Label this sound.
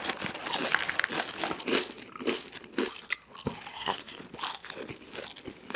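chewing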